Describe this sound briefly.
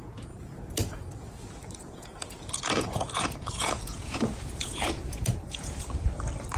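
Footsteps crunching in deep snow.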